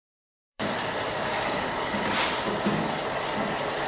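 Steady hiss of food cooking in a pot on a gas stove, starting after the sound cuts out completely for most of the first second.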